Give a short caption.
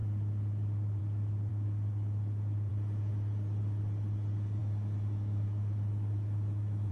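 BAe Jetstream 32's Garrett TPE331 turboprop engines and propellers in flight, heard from inside the cabin: a steady low drone with a higher note that swells and fades.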